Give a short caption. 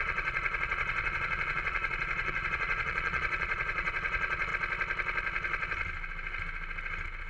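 Go-kart engine idling steadily while the kart stands still.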